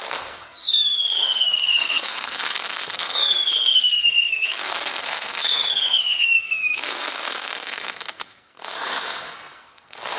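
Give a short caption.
Fireworks going off in quick succession.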